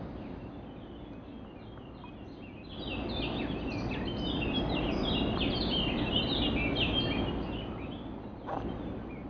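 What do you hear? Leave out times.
A hooked carp sloshing and splashing at the water surface.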